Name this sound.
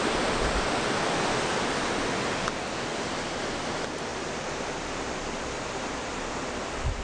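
river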